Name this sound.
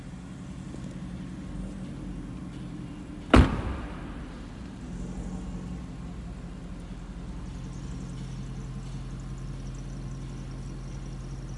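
car door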